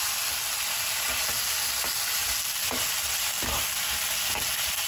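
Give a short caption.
Elephant yam sticks sizzling in oil in a metal kadai while a slotted metal spatula stirs them.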